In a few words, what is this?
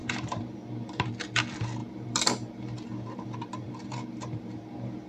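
bread roll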